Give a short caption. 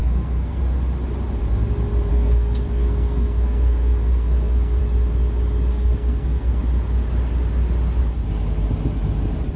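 Lake Como passenger ferry's engines droning low and steady under a rushing of wind and water.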